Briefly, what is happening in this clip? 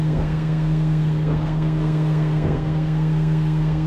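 Boat's outboard motor running steadily at speed, one constant tone, under the rush of wind and water.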